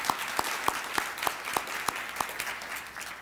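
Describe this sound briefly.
Audience applause.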